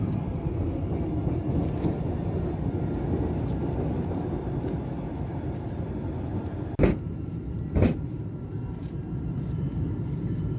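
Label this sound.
tram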